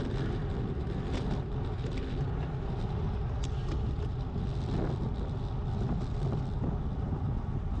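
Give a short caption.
Wind buffeting the microphone of a camera on a moving bicycle: a steady low rumble, with a few faint clicks now and then.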